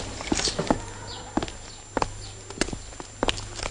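A string of sharp, irregularly spaced taps or knocks, roughly two or three a second, over a steady low hum.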